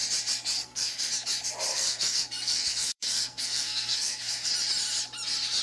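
Toucan chicks begging, a continuous harsh, hissing chatter of rapid squawks. It cuts out for an instant about three seconds in.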